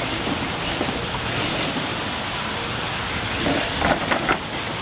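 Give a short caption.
Radio-controlled monster trucks driving over dirt, their motors and drivetrains running under a steady haze of noise.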